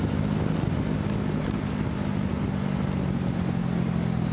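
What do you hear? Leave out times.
Honda PCX scooter's single-cylinder four-stroke engine with an aftermarket muffler, heard from the bike while riding, its note rising and falling several times with the throttle. A faint high whine runs above the engine note.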